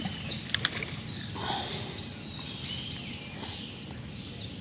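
Songbirds chirping and calling over a steady outdoor background, with two sharp clicks from a spinning reel a little under a second in as a feeder cast is made.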